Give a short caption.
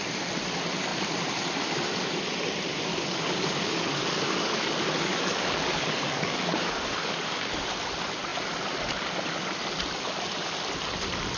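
Shallow creek water running steadily over sandstone slabs and small ledge cascades, with a few brief clicks scattered through.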